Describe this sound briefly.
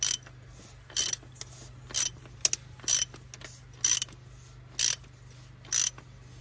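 Hand fuel primer pump on a Paccar MX13 diesel's fuel filter housing being stroked to prime the fuel system after a filter change.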